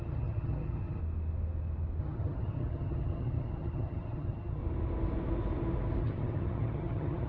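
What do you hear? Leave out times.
Jet airliner engines idling on the ground, a steady rumble with several hum tones.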